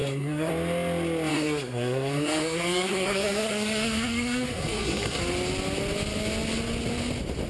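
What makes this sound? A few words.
rally car engine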